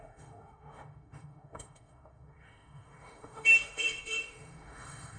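A vehicle horn honks three short times in quick succession, a little past halfway through. Faint clicks of wires and plastic parts being handled come before it.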